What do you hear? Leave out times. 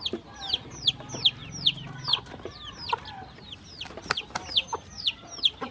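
Ducklings peeping continuously.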